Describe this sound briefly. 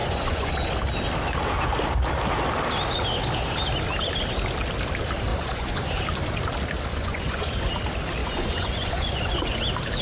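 Outdoor background noise.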